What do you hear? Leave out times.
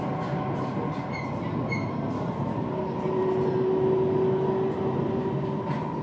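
Inside a C151 metro train car with Mitsubishi GTO-chopper traction, running between stations: a steady rolling noise of wheels on rail.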